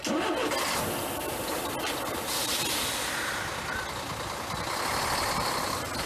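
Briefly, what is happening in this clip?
MAN TGA 460 truck with its race-truck transporter trailer pulling away and driving past.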